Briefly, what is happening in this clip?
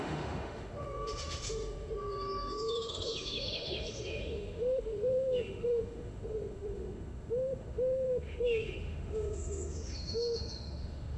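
Park bird ambience laid over the picture: birds calling, with runs of low hooting notes and high chirps that slide downward.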